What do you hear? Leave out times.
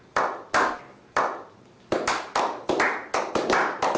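A slow clap by a small group of men: one person claps a few times, slowly and unevenly.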